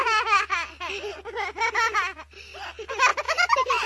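A baby giggling and laughing in short, high-pitched bursts.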